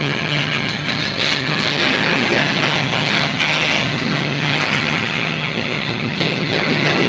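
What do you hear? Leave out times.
Freight train wagons rolling past close by, their wheels clattering over the rail joints.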